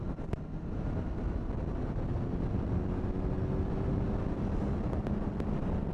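Motorcycle being ridden at speed: heavy wind buffeting the microphone over a steady engine hum, the engine pitch creeping up slightly through the middle.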